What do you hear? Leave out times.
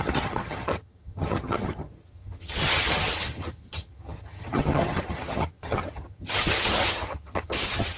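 Latex balloons squeaking and rubbing against each other as they are pressed into a balloon garland by hand.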